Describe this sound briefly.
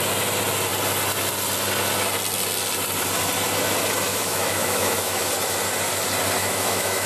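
Tractor's diesel engine running steadily while it drives a PTO-driven mower cutting tall, dense grass, a continuous low drone.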